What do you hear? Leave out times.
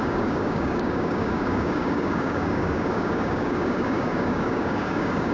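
Steady drone of a car cruising at highway speed on a paved road, heard from inside the cabin: tyre and engine noise holding an even level throughout.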